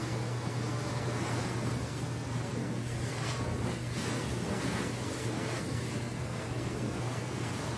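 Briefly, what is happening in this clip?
A passenger boat's engine running with a steady low drone under the rush of churning water, with wind buffeting the microphone.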